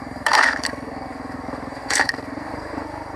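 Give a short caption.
Enduro motorcycle engine running steadily on a dirt forest trail.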